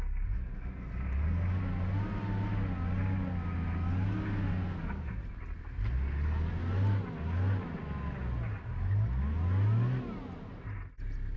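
A safari 4x4's engine revving up and down again and again, heard from inside the cabin, as the vehicle struggles stuck in mud. In the second half the revs climb in several quick surges.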